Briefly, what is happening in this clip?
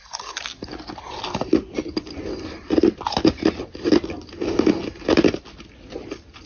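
Close-up crunching and chewing of a mouthful of combined freezer frost and humidifier frost, a long run of crisp, irregular crunches that come in thick clusters.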